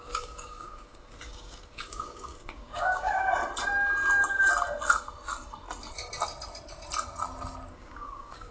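Close mouth sounds of a man chewing a handful of rice and fish, with wet clicks and crunching throughout. A rooster crows once, starting about two and a half seconds in and lasting a couple of seconds.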